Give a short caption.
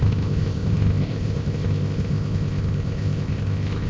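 Outrigger boat's engine running steadily underway, a continuous low drone mixed with the rush of water and wind.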